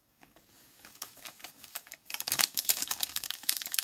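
Foil trading-card pack wrapper being torn open by hand, crinkling and crackling: faint at first, then a dense run of sharp crackles from a little past halfway.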